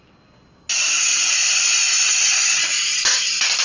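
A steady, loud hiss that starts abruptly about a second in and runs for about two seconds, followed near the end by three or four sharp cracks.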